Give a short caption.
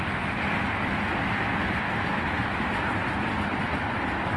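Freight cars of a long mixed freight train rolling past close by: a steady rumble of steel wheels on rail.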